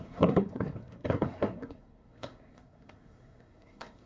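Handling noise from a resin ball-jointed doll being turned and posed. It starts with a couple of seconds of rustling, then comes a few sharp clicks as its hard resin parts knock together.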